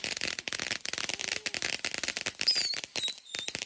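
Ground fireworks going off: a dense, rapid string of sharp cracks and pops, with a couple of short high whistles about two and a half seconds in.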